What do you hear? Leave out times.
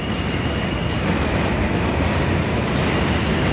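Elevated subway train passing on the el.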